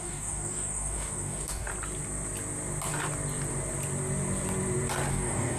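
Metal spoon stirring broth in an aluminium pot, with a few sharp clinks against the pot about one and a half, two and a half and four and a half seconds in. A steady high-pitched hum runs underneath.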